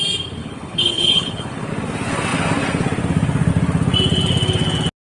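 A motorcycle approaching and passing close by, its engine pulsing louder as it nears. Vehicle horn beeps sound over it: two short ones near the start and a longer one near the end. The sound cuts off suddenly just before the end.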